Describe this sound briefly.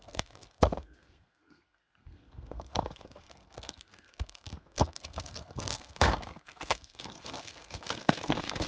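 Shrink-wrapped Blu-ray cases being handled: plastic crinkling and rustling in scattered spells.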